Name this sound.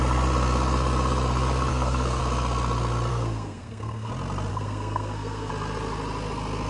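backhoe loader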